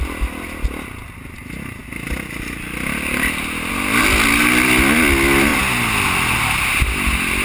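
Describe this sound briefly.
Dirt bike engine heard from the rider's helmet camera, revving up and dropping back again and again as the throttle opens and closes through a motocross lap, with wind and track noise underneath.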